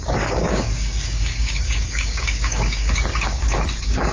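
Aerosol spray can hissing in one long spray of about three seconds, starting about half a second in and cutting off sharply, as a coating is sprayed onto the end of a log post.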